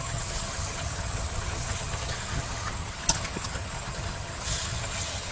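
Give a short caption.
Bone-in beef rib pieces set down on a cast-iron cauldron-lid griddle.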